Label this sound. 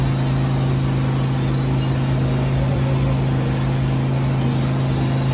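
motor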